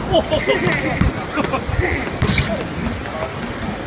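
Two sharp knocks a little over a second apart, the second louder, over faint distant voices.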